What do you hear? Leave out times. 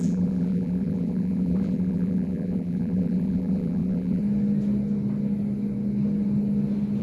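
Steady low mechanical hum with a constant low tone, with a few faint ticks over it.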